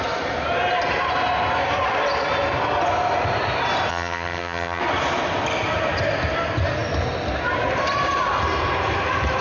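Basketball bouncing on a hardwood gym floor during play, the dribble thumps coming thicker in the second half. Over it, a large echoing gym full of spectators and coaches shouting and calling out.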